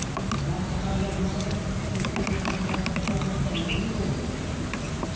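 Metal spoon clicking and scraping against the side of a pot while stirring a liquid jelly mixture, in two quick clusters of taps, over a steady low hum.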